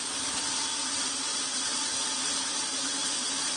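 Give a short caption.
Sawmill band saw running steadily, a continuous machine drone with a high whine, as its blade saws a squared log into a board.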